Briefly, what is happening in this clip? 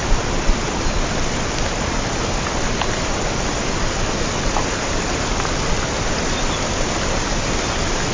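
Shallow river running over rocks: a steady rush of flowing water.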